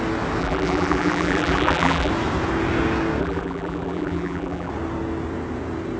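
A rushing noise swells, peaks about two seconds in and eases off by about four seconds. Under it runs a steady drone of two held tones.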